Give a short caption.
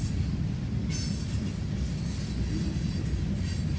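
Freight train of centerbeam flatcars loaded with lumber rolling past with a steady low rumble.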